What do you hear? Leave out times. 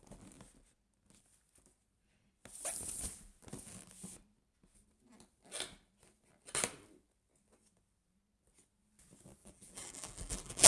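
A cardboard camera box being handled and opened by gloved hands: scattered scrapes and rustles of the box and its flaps.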